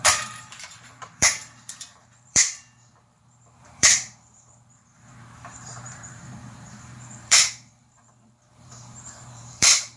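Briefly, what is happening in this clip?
Steel strings of a Harley Benton SC-450 electric guitar being snipped with cutters while still under tension.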